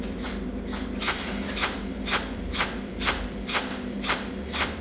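Cold welding machine's torch electrode snapping out weld pulses on the broken edge of a steel key, about two sharp clicks a second, over a steady low electrical hum.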